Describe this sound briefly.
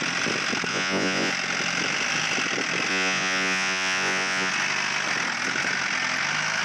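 Engine of a customized off-road jeep running under load as it drives over dirt mounds.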